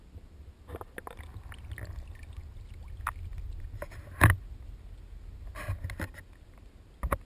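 GoPro camera in its waterproof housing on a pole being lifted out of a garden pond: water sloshing against the housing and scattered handling knocks, with one loud knock about four and a half seconds in.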